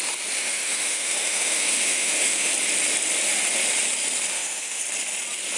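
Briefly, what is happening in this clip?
Several Hexbug Bobble Bots, small vibration-motor toy robots, buzzing and rattling steadily as their plastic bodies skitter over a hard floor.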